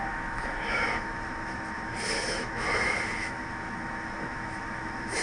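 A person breathing out sharply through the nose a few times, close to the microphone, over a steady electrical hum and hiss.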